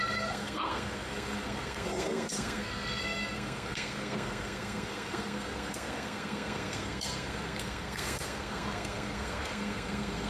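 Pet macaque giving two high-pitched calls, one rising at the very start and another about two and a half seconds in, with a few light clinks of a spoon against a dish.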